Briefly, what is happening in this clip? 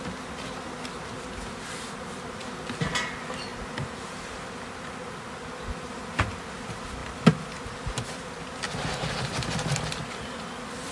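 Swarm of honeybees buzzing steadily as they are shaken out of a cardboard box into a hive. A few light knocks from the box are heard.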